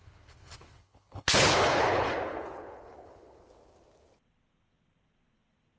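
A single sudden loud bang about one and a half seconds in, ringing on and fading away over about three seconds.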